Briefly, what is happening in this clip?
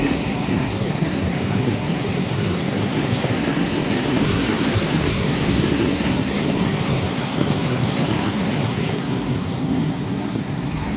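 Ocean surf breaking and washing up a sandy beach.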